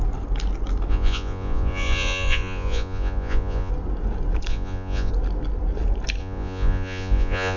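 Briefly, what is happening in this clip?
Close-miked biting and chewing of crispy sauced fried chicken, a continuous run of crunchy clicks.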